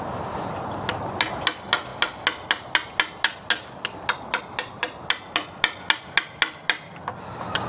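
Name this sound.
hammer and chisel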